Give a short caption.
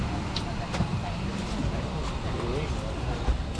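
Steady low rumble of a parked airliner's cabin, with a murmur of passengers talking in the background and a few light clicks.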